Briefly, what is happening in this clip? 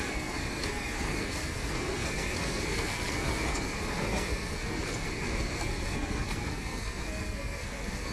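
Mountain bike riding down a dirt trail: wind rushing over the camera microphone over the tyres rolling on dirt and the bike rattling.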